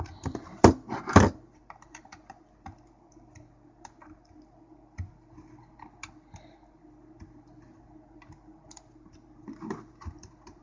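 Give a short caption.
Plastic battery-pack casing of a Dyson DC35 being pried and pulled apart by hand and with a screwdriver: scattered clicks, creaks and scrapes of the snap-fit seam.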